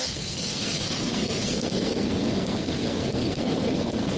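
Open wood fire crackling and sizzling under a whole goat roasting on a spit, a steady hiss with a few scattered pops. A short, louder hiss right at the start as the marinade brush is drawn over the hot meat.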